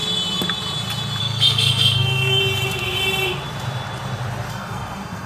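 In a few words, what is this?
multimeter beeper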